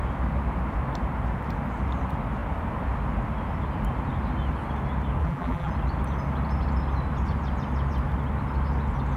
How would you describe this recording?
Although recorded only a few centimetres from the river surface there are almost no audible water sounds. All that can be heard is traffic from the highway on the opposite bank. Actually a canoeist is paddling past but is completely inaudible. The sound is quite clear when listening underwater (next recording).